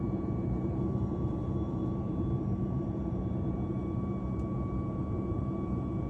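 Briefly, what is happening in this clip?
Jet airliner engines and airflow heard inside the cabin in flight: a steady, loud rumble with a constant high whine over it.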